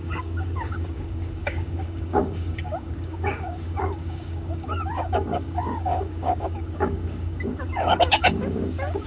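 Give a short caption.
Meerkats in a huddle giving many short squeaks and chirps, scattered through.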